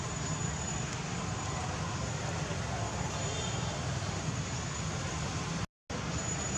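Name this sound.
background noise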